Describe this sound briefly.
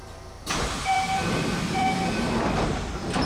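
A commuter train's sliding passenger doors working at a station stop.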